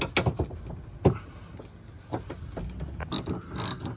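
Metal tool clicks and knocks, then a socket ratchet clicking in short runs near the end as a 10 mm bolt is undone.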